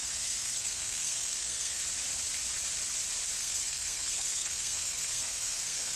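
Small waterfall pouring onto rocks: a steady, even rush of falling and splashing water.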